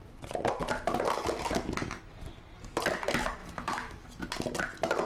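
Plastic sport-stacking cups clattering rapidly against each other and the mat as a 3-6-3 stack is built up and taken down, in three quick runs of clicking.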